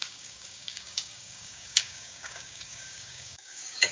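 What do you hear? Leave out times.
Stuffed cauliflower parathas frying in hot mustard oil in a steel pan.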